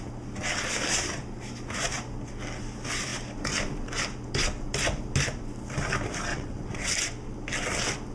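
Wooden spoon scraping and stirring a thick peanut butter, margarine and sugar mixture against the sides of a ceramic bowl while creaming it, a steady run of scraping strokes about two a second.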